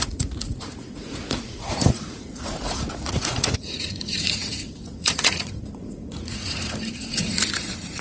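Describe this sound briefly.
Two puppies playing with a long dry reed stalk: scattered crackles, rustles and clicks as the reed is bitten, dragged and knocked on stony ground.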